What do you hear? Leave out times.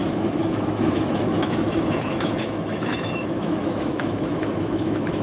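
Metal chain clinking and jingling in short bursts as a cow's neck chain is handled and unfastened at the trough, over a steady low background noise.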